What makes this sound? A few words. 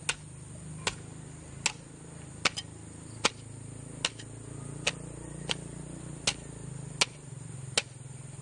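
hoe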